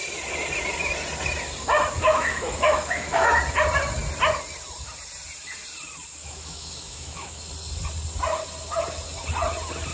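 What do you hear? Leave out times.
A dog barking in several bouts of quick repeated barks.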